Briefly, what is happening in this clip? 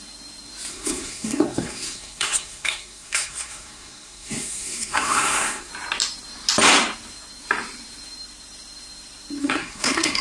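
Scattered plastic clicks and short rustles as a handheld infrared thermometer is handled, its battery compartment opened and batteries fitted.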